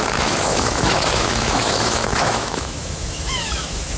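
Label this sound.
explosion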